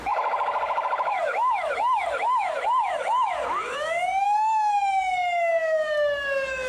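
Loud emergency-vehicle siren cycling through its tones: a very rapid warble for about a second, then a quick up-and-down yelp about twice a second, then one long wail that rises and slowly falls away near the end.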